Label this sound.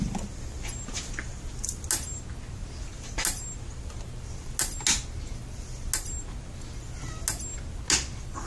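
fence energizer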